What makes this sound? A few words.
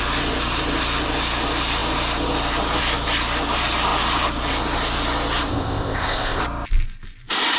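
airbrush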